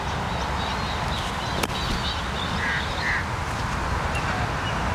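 A golf club striking the ball on a short pitch shot: one sharp click about two seconds in. It sits over a steady low rumble of wind noise, with birds calling twice around three seconds in and faint chirps behind.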